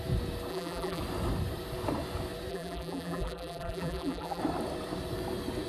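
Fishing boat's engine running with a steady hum, over wind and water noise.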